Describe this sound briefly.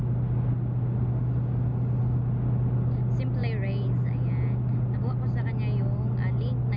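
Steady low drone of road and engine noise inside a moving car's cabin, running evenly throughout.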